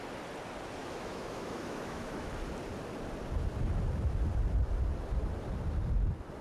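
Ocean surf breaking and washing up the beach, a steady rushing noise, with wind gusting on the microphone from about three and a half seconds in until shortly before the end.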